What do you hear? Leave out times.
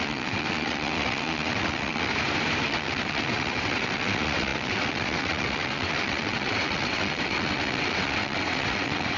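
BMW R1250GS Adventure's boxer twin accelerating hard through the gears.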